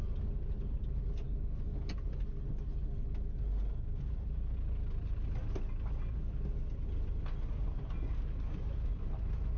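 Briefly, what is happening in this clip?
A van's engine running steadily, heard from inside the cab as it is driven, with a deep rumble and a few light clicks and rattles.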